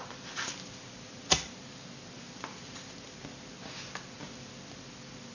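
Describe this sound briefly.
Plastic bench scraper cutting and handling bagel dough on a stone countertop: a scatter of short scrapes and knocks.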